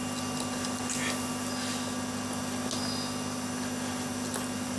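Steady low electrical mains hum, with a few faint clicks as wire ends are pushed into a wall socket on a test board.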